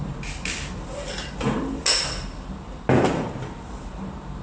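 A screwdriver and screws clicking against the casing of a small IP PBX as its side screws are taken out: a series of light clicks, a sharp one about two seconds in, and a duller knock about three seconds in as the casing is handled.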